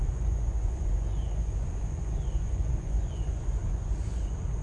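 Wind rumbling steadily on the microphone, under a thin steady high insect drone, with faint short downward chirps about once a second.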